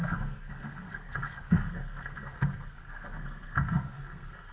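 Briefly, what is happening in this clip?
Water slapping irregularly against the hull of a small fishing boat as it rocks on the chop.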